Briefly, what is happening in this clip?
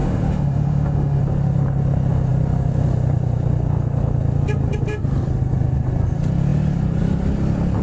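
Motorcycle engine running steadily while riding in traffic, its pitch drifting up and down a little with the throttle, over road and wind noise.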